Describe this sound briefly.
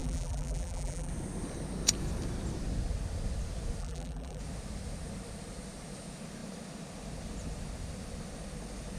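Baitcasting reel worked by hand during a lure retrieve.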